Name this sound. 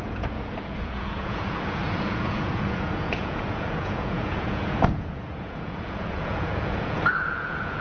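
car door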